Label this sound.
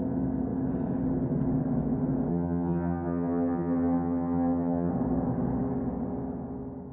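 drone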